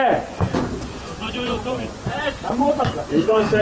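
A football is kicked twice, two sharp thuds about two and a half seconds apart, while players' voices call out on the pitch.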